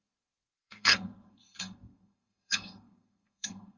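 Four sharp clicks about a second apart, the first loudest, each with a short metallic ring: pennies clicking against each other and the surface as they are handled and swapped.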